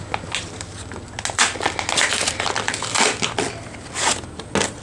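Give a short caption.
A 2024 AFL Teamcoach trading-card pack wrapper being torn open and crinkled by hand.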